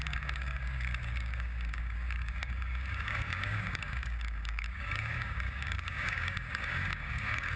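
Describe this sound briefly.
Snowmobile engine running at speed, its note shifting up and down, picked up by a camera mounted on the sled.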